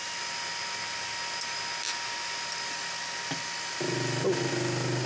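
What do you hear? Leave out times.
3D printer stepper motors whining as the printer auto-homes.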